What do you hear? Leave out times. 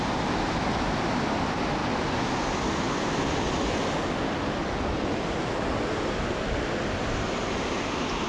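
River water pouring over the long crest of a concrete weir dam, a steady, even rush of falling water.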